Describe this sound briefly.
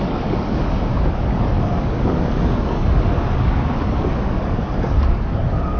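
Wind buffeting the microphone in a steady low rumble, over the wash of small waves on open water.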